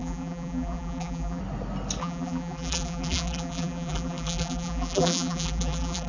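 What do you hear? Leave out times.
Eating sounds at a seafood meal: scattered small clicks and taps of shells and utensils over a steady low hum.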